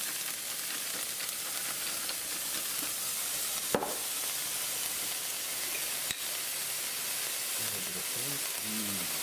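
Yellowfoot chanterelles and diced onion sizzling steadily in a cast-iron skillet, with a sharp click about four seconds in and a smaller one just after six seconds.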